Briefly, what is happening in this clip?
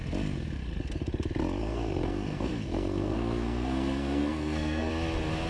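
Engine of a GasGas dirt bike being ridden hard, revving up and dropping back again and again as the throttle is opened and shut.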